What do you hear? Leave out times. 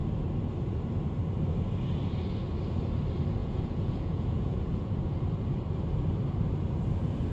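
Steady road noise inside a car cruising at motorway speed: a constant low rumble of tyres, engine and wind heard from the cabin.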